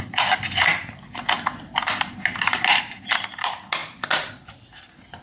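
Irregular sharp clicks and taps of hard plastic, about a dozen over four seconds, as fingers work the hinged flap on the underside of a Sega Genesis-style plastic Raspberry Pi case. The clicking stops a little before the end.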